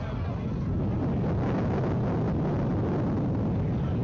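Wind buffeting the microphone with a steady low rumble that swells about a second in, with faint crowd voices underneath.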